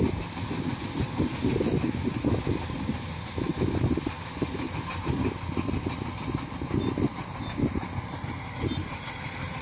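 Kubota rice combine harvester's diesel engine running under load as it cuts through standing rice, an uneven low rumble.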